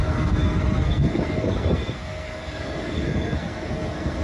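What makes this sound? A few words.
truck and train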